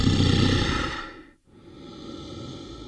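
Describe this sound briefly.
Polar bear growls.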